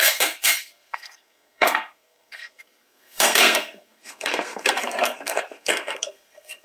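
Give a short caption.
Metal clanks and clicks of a tin can being handled with groove-joint pliers.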